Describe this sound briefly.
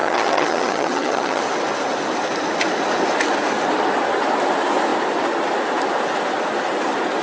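Steady wash of surf breaking on a sandy beach, with a few faint clicks.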